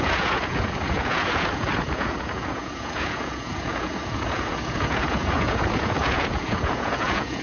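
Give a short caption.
Honda XR250R's single-cylinder four-stroke engine running as the bike is ridden along at speed.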